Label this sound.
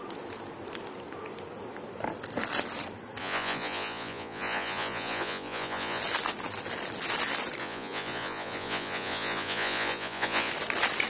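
plastic bag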